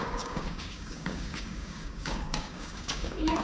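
Badminton rackets striking the shuttlecock back and forth in a doubles rally: sharp clicks at irregular intervals, mixed with players' footsteps on the court.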